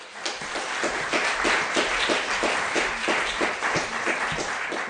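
Audience applauding, swelling in over the first second.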